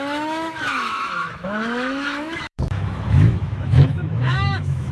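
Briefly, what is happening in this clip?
Burnouts: engines held at high revs with tyres spinning and squealing on the road, the engine pitch wavering up and down.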